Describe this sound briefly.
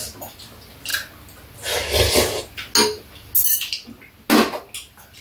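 Close-up eating sounds: chewing and slurping, with chopsticks and spoons clicking against dishes and bowls.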